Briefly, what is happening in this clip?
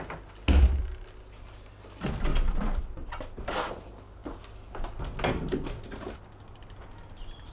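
Knocks, thumps and rattles of a road bike being lifted down from a wall hook and wheeled out through a curtained doorway.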